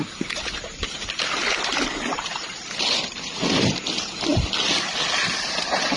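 Murky pond water sloshing and splashing irregularly as carp are released by hand into it.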